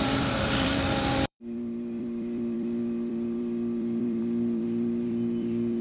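Street sweeper running, a loud rushing noise over a steady engine note, cut off suddenly about a second in. Then a quieter, steady elevator hum with two held tones.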